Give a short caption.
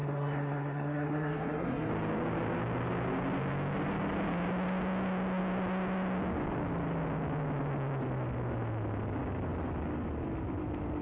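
Snowmobile engine running loud, revving up.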